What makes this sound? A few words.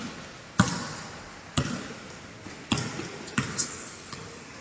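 basketball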